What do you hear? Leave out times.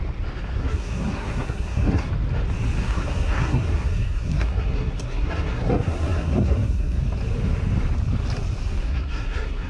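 Wind rushing over the microphone of a camera mounted on a mountain bike riding a dirt singletrack, with a steady low rumble and scattered clicks and rattles as the bike runs over bumps.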